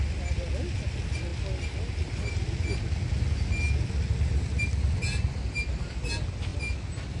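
Wind buffeting the microphone as a low, uneven rumble, with faint voices of people in the background and small high ticks about twice a second.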